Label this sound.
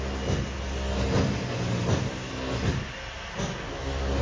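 electric drill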